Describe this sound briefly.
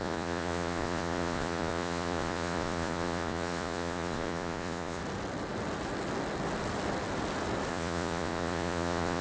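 Electric motor and propeller of an HK Skipper RC waterplane in flight, heard from a camera riding on the airframe.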